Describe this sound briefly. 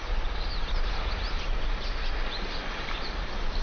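Seaside outdoor ambience: wind buffeting the microphone with a heavy low rumble while small birds chirp.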